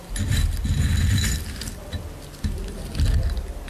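Handling noise as white crystals are dropped into a small glass bottle and the bottle is worked in the hands: a scraping rustle with a faint ring of glass. It comes in two spells, a longer one starting just after the start and a short one about three seconds in.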